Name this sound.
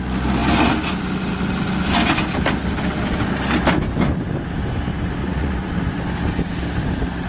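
skid steer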